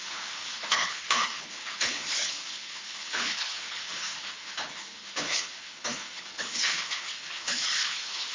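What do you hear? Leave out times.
Rice frying with a steady sizzle in a hot wok while a metal spatula stirs and turns it, scraping and knocking against the pan in quick, irregular strokes.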